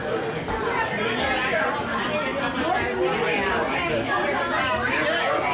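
Crowd chatter: many voices talking at once in a packed room, with no single voice standing out.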